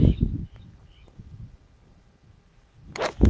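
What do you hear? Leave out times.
A golf tee shot.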